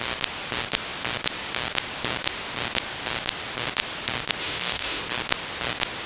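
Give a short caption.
Software-defined radio receiver audio of 2-metre amateur band interference, demodulated in upper sideband.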